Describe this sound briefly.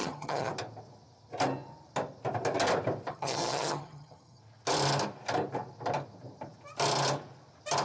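Flatbed trailer strap winch being tightened with a winch bar, its ratchet clicking rapidly in a string of short bursts.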